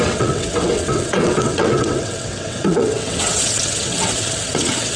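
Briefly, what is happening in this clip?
Pancake batter and bacon sizzling in cast-iron skillets on a Coleman camp stove.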